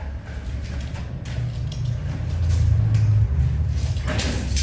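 Steady low hum with light clicks of a steel tape measure being worked against floor tiles; near the end a short rattling scrape ending in a sharp click, as the tape's blade runs back into its case.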